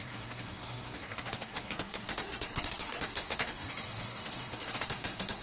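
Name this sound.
bat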